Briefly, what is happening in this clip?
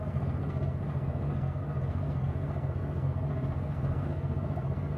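A large engine running steadily at constant speed: an even, unchanging low hum.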